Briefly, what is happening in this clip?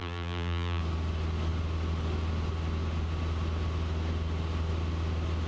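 Cessna 150's Continental O-200 four-cylinder engine and propeller droning steadily in flight, heard inside the cabin.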